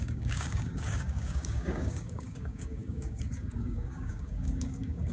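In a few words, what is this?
plastic sheet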